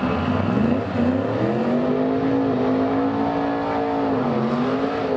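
Suzuki Samurai drag car's engine revving through a burnout, its rear tyres spinning. The pitch climbs about a second in, holds high, dips briefly and climbs again. Onlookers take its sound for a swapped-in LS V8 rather than a four-cylinder.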